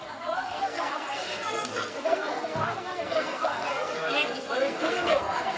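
Many people talking at once: overlapping chatter with no single voice standing out.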